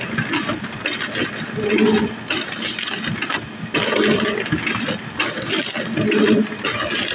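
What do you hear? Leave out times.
Paper rustling and crinkling in an uneven, continuous stream, with many short crackles, as sketchbook pages are handled and turned.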